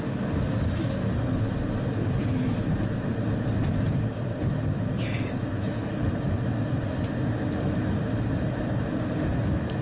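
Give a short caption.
71-931M Vityaz-Moskva tram running along the track between stops, heard inside the passenger cabin: a steady, loud rumble of wheels and running gear with a few faint clicks.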